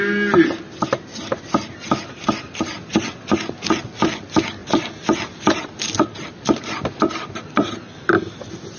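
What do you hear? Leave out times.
Kitchen knife slicing a yellow bell pepper on a wooden stump chopping block.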